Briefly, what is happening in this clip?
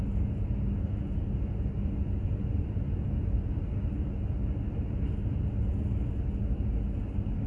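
Container ship under way: a steady low rumble of engine and hull noise with a constant low hum.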